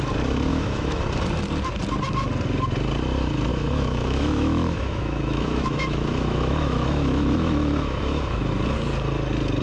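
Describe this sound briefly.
Enduro dirt bike engine heard from onboard, running hard under load.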